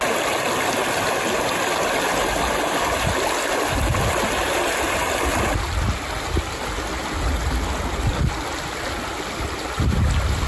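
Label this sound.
stream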